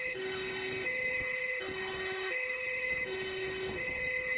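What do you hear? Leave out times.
Belma two-tone Milicja siren sounding hi-lo.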